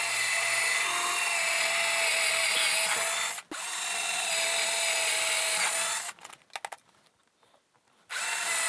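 Black & Decker 12-volt cordless drill running with a 1/4-inch bit, boring pilot holes through hardboard fascia and the wood behind it: a steady motor whine in three runs, stopping briefly about three and a half seconds in and again for about two seconds past the middle, with a few light clicks in that gap.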